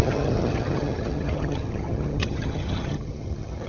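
Wind rumbling on the microphone over the wash of surf on the beach, easing a little near the end.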